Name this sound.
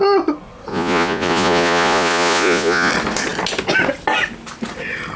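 paper bag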